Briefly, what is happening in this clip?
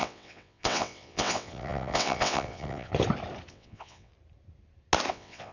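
Handgun fired in several rapid strings of shots at steel plate targets, the hits answered by a short high ringing ping from the steel.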